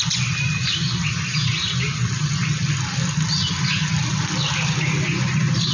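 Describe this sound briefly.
Rain falling steadily on a wet street, with many birds chirping in short calls throughout and a steady low rumble underneath.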